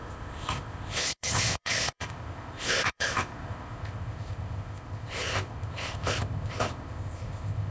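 Cordless drill driving screws in short bursts: two longer runs in the first few seconds, then a few brief pulses.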